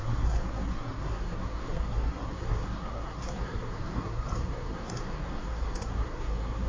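About six short, sharp computer mouse clicks, irregularly spaced, over a steady low hum of room noise.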